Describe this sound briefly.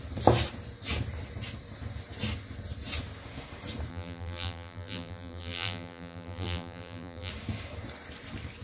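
Rice flour being mixed by hand into dough with a little water and oil.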